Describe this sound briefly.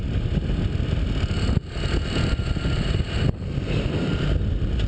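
Paramotor engine running steadily in flight, mixed with wind rushing over the microphone.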